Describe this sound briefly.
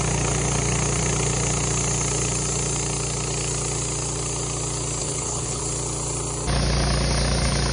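Wood-Mizer LT15 portable bandsaw sawmill running steadily under load as its band blade cuts through a large sugar pine log.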